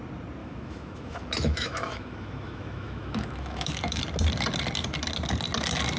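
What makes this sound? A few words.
ice in glass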